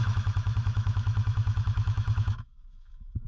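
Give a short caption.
Airsoft rifle firing on full auto in three bursts.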